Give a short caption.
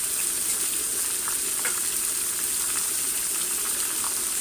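Marinated duck meat tipped into hot oil and whole spices in a kadai.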